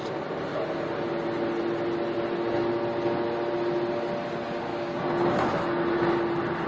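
Road and engine noise inside a car's cabin at highway speed: a steady rushing drone with a steady low hum, swelling briefly louder a few times near the end.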